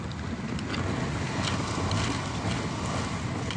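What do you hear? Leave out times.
Engines of a stuck Lexus LX 470 and the SUV towing it on a strap running under load, with the Lexus's wheels spinning in snow.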